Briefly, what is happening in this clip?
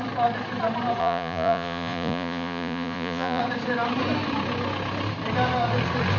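Crowd chatter on a busy street.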